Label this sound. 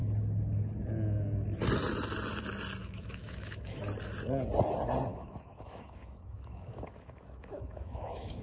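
car, food wrapper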